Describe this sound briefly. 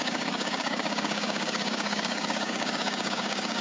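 YN27C handheld gasoline rock drill, its two-stroke petrol engine running at full throttle while the drill hammers into a concrete floor.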